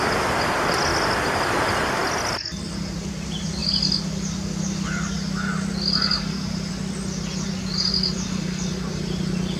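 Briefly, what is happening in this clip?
Nature ambience from birds and insects.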